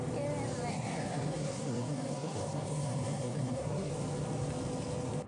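Small beef steaks sizzling loudly as they sear in a very hot stainless-steel pan, with a steady hum and a held tone underneath. The sizzle cuts off suddenly about five seconds in.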